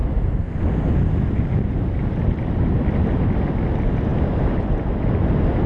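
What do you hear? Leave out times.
Wind buffeting a bicycle-mounted camera's microphone on a fast road-bike descent: a loud, steady rush of wind noise, heaviest in the low range.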